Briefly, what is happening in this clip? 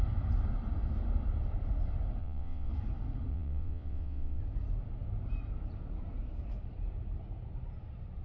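Rolls-Royce Trent 700 turbofans of an Airbus A330-300 under power on the runway: a deep roar with a high fan whine, fading steadily as the aircraft draws away.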